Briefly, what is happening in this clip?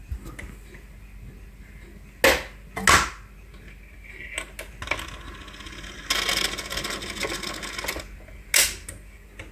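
Dual 1006A automatic record changer running its change cycle. A run of mechanical clicks comes first.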